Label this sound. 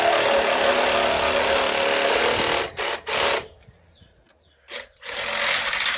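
angle grinder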